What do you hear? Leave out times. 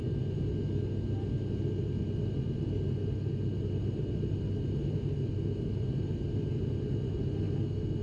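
Steady cabin drone of an ATR 72-500's Pratt & Whitney PW127 turboprop engines and six-blade propellers in flight, a deep hum with a thin, steady whine high above it.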